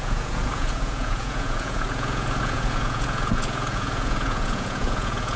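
Motorcycle engine running at low, steady revs while riding over a gravel track, with a single sharp knock about three and a half seconds in.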